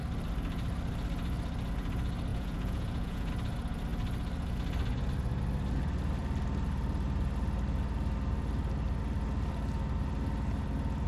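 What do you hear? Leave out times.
Sailboat's auxiliary engine running steadily as the boat motors out of harbor, with sails furled.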